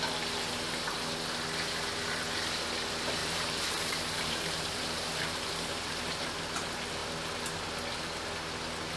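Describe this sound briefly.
Rohu fish steaks frying in hot oil in a steel kadai, a steady dense sizzle, with a few sharp taps as the pieces are turned with a spatula. A steady low hum runs underneath.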